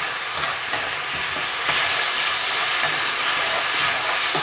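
Sweet and sour sauce base (onions, peppers and carrots with malt vinegar, ketchup and sugar) sizzling in a non-stick pan, stirred with a slotted plastic spatula that scrapes the pan now and then over a steady hiss.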